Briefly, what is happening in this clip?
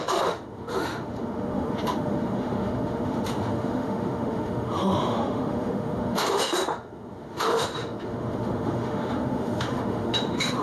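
Metal clanks and clinks of dumbbells being handled, set down and picked up.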